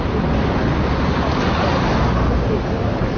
Rua Antônio Carlos - 4-000, R. da Consolação, 0130 - República, São Paulo, Brasil - Antônio Carlos - São Paulo - Brazil
At lunch time, next to Paulista, people walk around and eat. Cars and motorcycles pass by.
Recorded with Tascam DR-40 recorder and Shotgun Rode NTG 2 microphone.